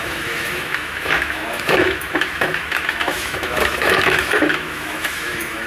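A string of light clicks and knocks from a steel mixer-grinder jar and its plastic clip-on lid being handled and fitted before grinding, with a brief rattly cluster about three and a half seconds in; the motor is not running.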